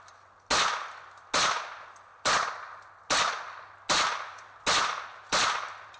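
Rifle firing nine shots in steady succession, just under a second apart, each crack trailing off in an echo.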